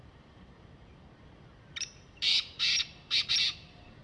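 Male black francolin calling: a short faint note about halfway through, then four loud, harsh notes in two quick pairs.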